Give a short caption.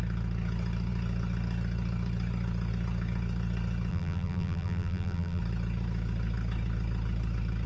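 BMW 428i Gran Coupe's N20 2.0-litre turbocharged four-cylinder idling through an exhaust fitted with a DPW exhaust cutout, heard from behind the tailpipes.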